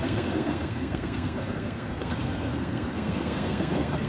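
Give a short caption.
Freight train cars rolling past at close range: a steady, loud rumble of steel wheels on rail, with scattered sharp clicks as the wheels cross the rail joints.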